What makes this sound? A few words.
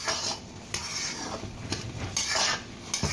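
spatula stirring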